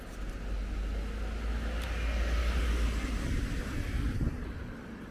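A car passing on the street, its engine rumble and tyre noise swelling to a peak around the middle and falling away sharply near the end.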